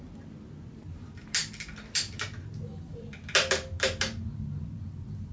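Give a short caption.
Shimano 7-speed trigger gear shifter clicking as its levers are pressed through the gears.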